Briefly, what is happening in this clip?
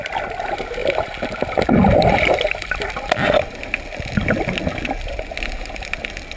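Underwater water sound picked up by a submerged camera: a steady gurgling and sloshing, with swells of rushing, bubbling water a few times and scattered sharp clicks.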